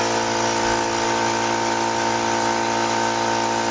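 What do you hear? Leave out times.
High-pressure air compressor running steadily with an even motor hum, pumping air into a PCP airgun's reservoir to test it for leaks.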